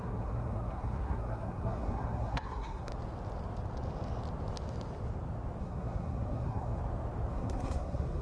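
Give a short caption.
A steady low outdoor rumble runs throughout, with a few faint sharp clicks of small pet nail clippers snipping a rabbit's nails.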